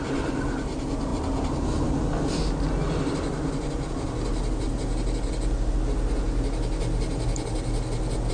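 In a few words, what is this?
coloured pencil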